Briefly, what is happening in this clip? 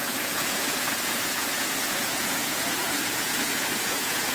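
Small forest waterfall, two strands of water falling over rock onto stones and into a shallow pool, making a steady rush.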